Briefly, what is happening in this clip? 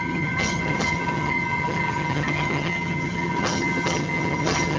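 AMT bilevel commuter train passing close by, cab car leading.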